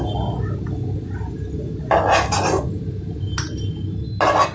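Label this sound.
spoon and dishes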